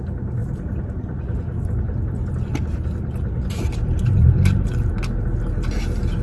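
Close chewing and biting with small wet mouth clicks, over the steady low rumble inside a parked car.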